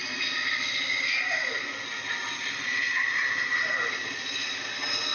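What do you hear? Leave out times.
Bandsaw running with its blade cutting through a cherry burl log: a steady high whine over the hiss of the cut.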